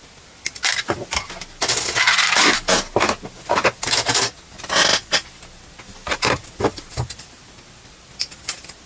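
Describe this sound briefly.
Hobby side cutters snipping parts of an HG Hyaku-Shiki Gunpla kit off their plastic runners.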